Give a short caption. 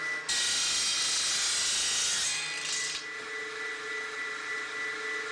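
Electric water pump starting up.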